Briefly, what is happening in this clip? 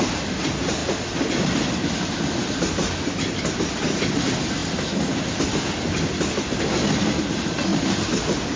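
Freight train of autorack cars rolling past at close range: a steady, unbroken rumble and rattle of steel wheels on rail.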